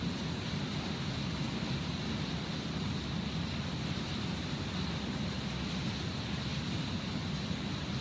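Steady background noise: an even hiss over a low rumble, with no distinct events.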